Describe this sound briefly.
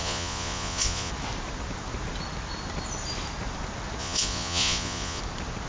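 Three loud, sharp cracks from small twigs and a wood fire burning in a folding twig stove.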